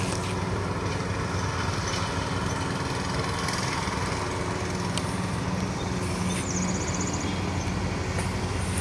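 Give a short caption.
A motor vehicle's engine running at a steady low hum, under a continuous rushing noise.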